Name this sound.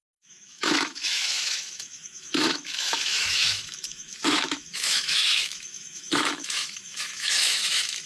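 snail shells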